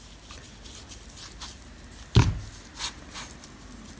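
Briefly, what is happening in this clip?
Cotton pad rubbing back and forth over a cold-blackened steel hammer head, a faint, quick scrubbing.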